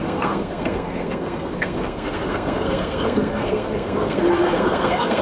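Indistinct chatter of many people talking at once, with no single voice standing out.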